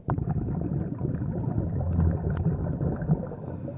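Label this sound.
scuba bubbles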